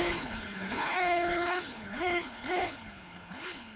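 HoBao Hyper VS2 RC buggy's small nitro glow engine revving: held at high revs, dropping back about half a second in, climbing again, then a run of short throttle blips near the end. The owner feels the engine is set a bit rich on the low-speed needle.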